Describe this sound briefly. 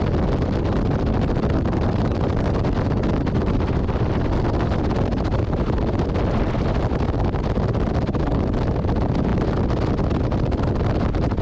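Steady wind rush over the microphone mixed with the drone of a motorcycle cruising at a constant highway speed. The sound is unchanging throughout, with no gear changes or revs.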